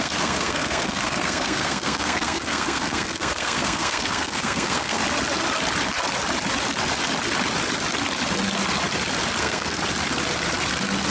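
Pool fountain jets splashing steadily into the pool water, with two brief sharp clicks in the first half.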